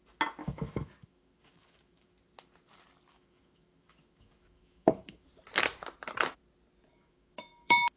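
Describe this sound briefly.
A stirrer clinking and scraping against a glass tumbler as drink powder is stirred in to dissolve.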